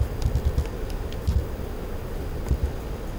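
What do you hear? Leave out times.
Computer keyboard typing: irregular key clicks as a word is typed.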